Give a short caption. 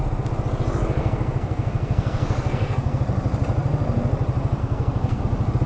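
Yamaha R15's single-cylinder engine running as the motorcycle is ridden along a street, a steady, fast, even pulsing throb.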